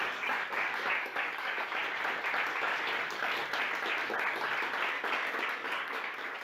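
A small seated audience applauding steadily, many pairs of hands clapping together.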